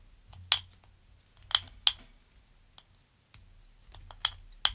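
A few faint, sharp clicks and taps at irregular intervals: fingers and nails handling a small plastic thread spool while working its tightly wound thread end loose.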